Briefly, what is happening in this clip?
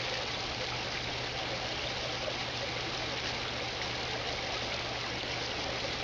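Steady rush of running stream water, played backwards.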